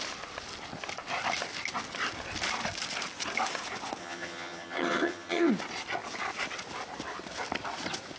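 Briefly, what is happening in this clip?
Two German Shepherds play-fighting, with paws scuffling on grass and gravel.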